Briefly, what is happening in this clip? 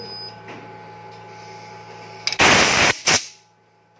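Metal lathe running steadily with a constant high whine and hum as a thread is cut on a steel rod with a single-point threading insert.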